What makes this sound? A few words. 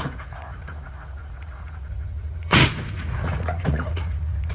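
rifle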